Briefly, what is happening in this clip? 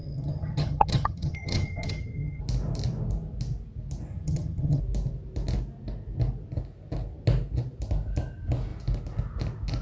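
A wooden toothpick scraping and picking grime out of the engraved pattern of a small brass vase.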